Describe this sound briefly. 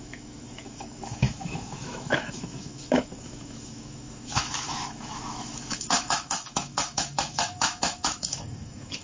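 Hard plastic toys being handled, giving scattered clicks and taps.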